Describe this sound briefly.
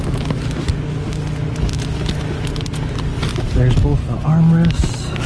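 Bubble wrap, plastic sheeting and cardboard rustling and crinkling as gloved hands dig through a gaming-chair box.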